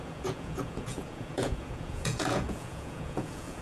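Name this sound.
scissors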